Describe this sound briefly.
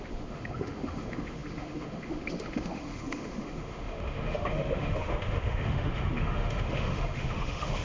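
Underwater water and bubble noise.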